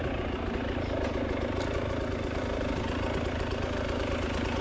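Enduro motorcycle engine running steadily at low revs, with an even, fast pulse and no revving.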